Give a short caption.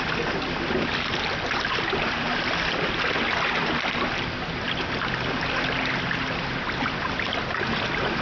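Water rushing and splashing against the hull of a sailing kayak moving through choppy sea.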